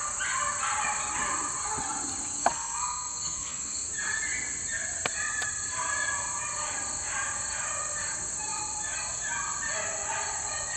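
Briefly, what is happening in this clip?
A pack of young beagles baying as they run a rabbit, many short voices overlapping throughout, over a steady high drone of insects.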